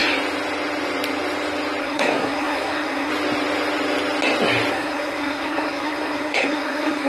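A metal ladle clinks sharply against the pan four times, about two seconds apart, as it scoops and pours melted butter that is being cooked down into ghee. A steady low hum runs underneath.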